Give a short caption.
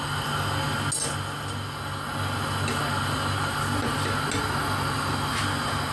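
Noodles boiling in water in a stainless steel pot: frequent irregular sharp ticks and pops over a steady low hum.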